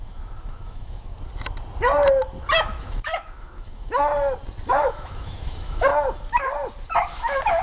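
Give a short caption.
A pack of beagles baying in full cry on a rabbit's scent trail: many overlapping bawls and short barks.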